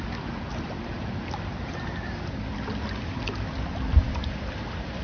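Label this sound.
wind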